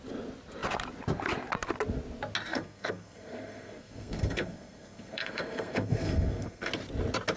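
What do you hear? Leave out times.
Ratchet wrench clicking in quick runs as the stabilizer bar bushing bracket bolts are turned, among clinks and knocks of metal tools and parts being handled.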